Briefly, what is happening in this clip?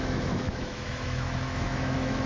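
Suzuki DT65 two-stroke outboard running steadily at speed under a rush of wind and spray as a RIB crosses choppy water.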